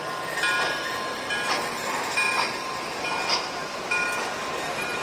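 Standard-gauge tinplate model train rolling past on three-rail track, its wheels clicking over the rail joints roughly once a second, with short high ringing tones between the clicks.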